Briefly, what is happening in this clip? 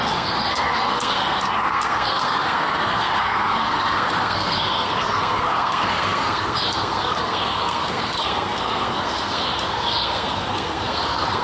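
Horse walking on soft arena dirt, its hoofbeats quiet and muffled, with short high chirps throughout.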